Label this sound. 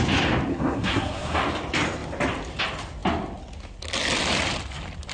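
plastic tarp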